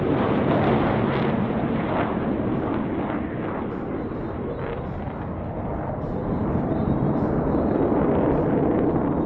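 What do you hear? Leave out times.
Military jets flying past with a loud, continuous jet roar and crackle.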